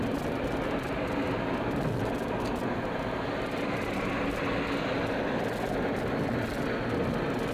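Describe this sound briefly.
Steady road noise inside a car cruising at freeway speed: an even rumble of tyres and engine with a faint steady hum.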